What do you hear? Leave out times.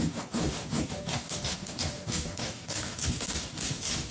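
Knives cutting and scraping through the cardboard and packing tape of a large box: a quick, irregular run of short, sharp scratching strokes.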